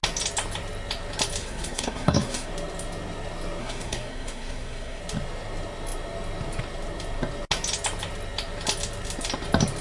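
Raw whitefish fillets being handled and dredged in flour on ceramic plates: soft pats, squishes and light taps, with a louder knock about two seconds in and another near the end.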